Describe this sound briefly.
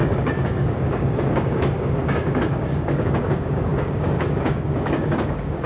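Class 46 diesel locomotive's Sulzer twelve-cylinder engine running with a steady low hum as the train moves off slowly, while the wheels of the locomotive and coaches click and clack over the rail joints.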